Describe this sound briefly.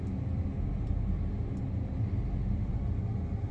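Feller buncher's diesel engine running steadily, heard from inside the cab while the self-levelling hydraulics tilt the chassis.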